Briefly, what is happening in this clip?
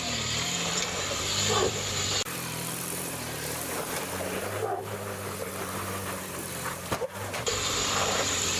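Toyota Landcruiser 80 Series engine working under load as the 4x4 crawls up a rock step, its revs rising and falling.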